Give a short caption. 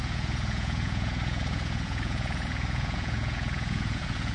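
V-22 Osprey tiltrotor's proprotors and turbine engines running. It is a steady, loud, low throbbing with a broad rushing noise over it.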